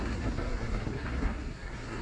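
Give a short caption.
Mountain bike descending a rough downhill trail: wind rushing over the action camera's microphone and tyres rumbling on dirt, with sharp knocks and rattles from the bike over bumps.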